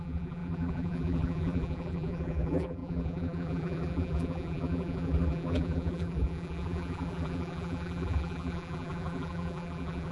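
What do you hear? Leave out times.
Ford 6.4 L Power Stroke twin-turbo V8 diesel idling steadily, getting louder as the open engine bay is approached.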